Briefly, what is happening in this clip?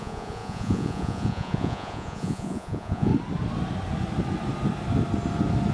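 2000 Yale GLP065 LPG forklift's engine running while the truck is operated, its speed rising and falling repeatedly, with a whine whose pitch follows the engine speed.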